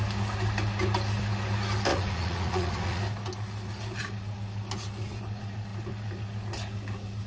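Battered potato fingers frying in hot oil: a faint sizzle with scattered sharp clicks and pops as they are lifted out with a slotted spoon, over a steady low hum.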